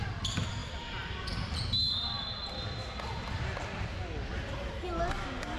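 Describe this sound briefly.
Basketball dribbled on a hardwood gym floor.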